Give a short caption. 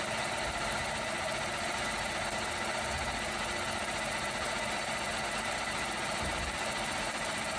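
Electric mixer running steadily, its paddle stirring a cement slurry in a plastic tub.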